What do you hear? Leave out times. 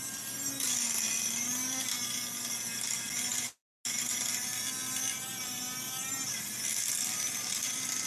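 Small battery-powered electric tobacco grinder running with a steady hum that wavers in pitch as it grinds a piece of chalk into powder, the chalk rattling inside the chamber.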